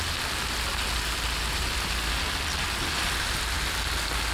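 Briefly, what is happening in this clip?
Tomato sauce and fried milkfish pieces sizzling in a frying pan, a steady rain-like hiss over a low steady hum, with a few light clicks.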